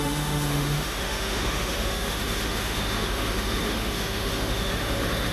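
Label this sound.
front-end loader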